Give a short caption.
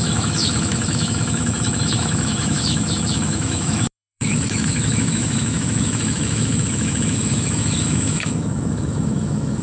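Steady low wind rumble buffeting the microphone in an open field, with a faint thin high tone over it and a few faint clicks.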